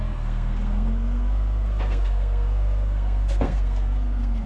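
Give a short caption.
John Deere 3200 telehandler's diesel engine running, heard inside the cab, with a fainter whine that rises and falls a few times.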